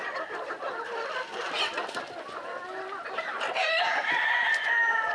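Chickens clucking, with a rooster crowing loudly just before four seconds in, one long call that slides slowly down until near the end.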